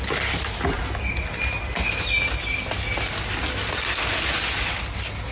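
Beetroot being pulled up by hand: quiet rustling of the leafy tops and a handful of scattered sharp snaps and clicks over faint background noise.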